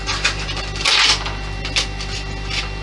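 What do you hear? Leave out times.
Small model parts being handled: a few short rustles and clicks.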